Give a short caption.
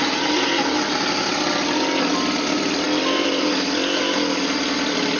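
Miniature single-cylinder model engine running steadily.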